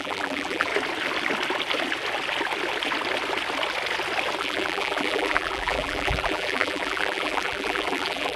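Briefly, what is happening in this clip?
Water from a three-tier garden fountain splashing and trickling steadily down into its basins.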